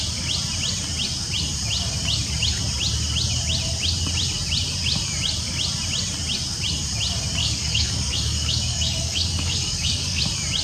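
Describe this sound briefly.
Outdoor nature ambience.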